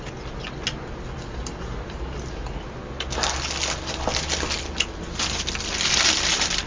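Paper food wrapping crinkling and rustling as it is handled and unwrapped. It starts about halfway through and grows louder toward the end, after a few faint clicks.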